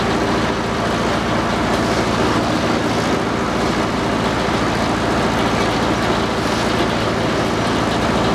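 Antique belt-driven circular sawmill running: the big saw blade spinning and the flat belts turning the friction-feed pulleys, a steady, loud mechanical noise with a low hum under it.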